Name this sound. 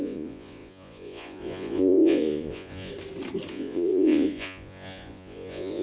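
pigeon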